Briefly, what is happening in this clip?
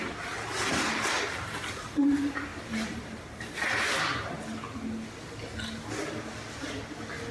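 Someone chewing and handling toilet paper.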